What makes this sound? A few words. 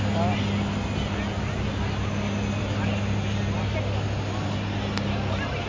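ice resurfacer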